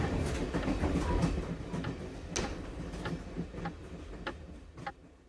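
Steam engine running and pulling away, a low rumble fading out with scattered light clicks, the sharpest about two and a half seconds in.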